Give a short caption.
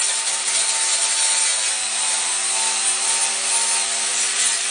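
Angle grinder with a 60-grit flap disc spins up and sands the rusty, painted steel deck of a lawnmower down to bare metal, its motor holding a steady whine over a harsh grinding rasp.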